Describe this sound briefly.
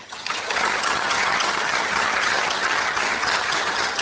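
A harp's last notes dying away.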